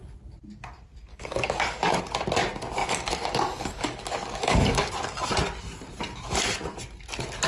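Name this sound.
cupcake liners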